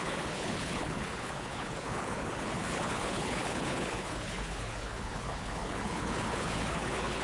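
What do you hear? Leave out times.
Heavy storm surf crashing.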